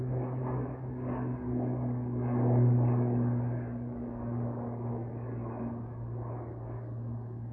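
An airplane's engines droning steadily as it climbs away after takeoff, slowly fading.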